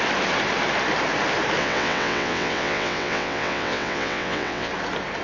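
Crowd applauding after a badminton rally: steady clapping that eases off slightly near the end.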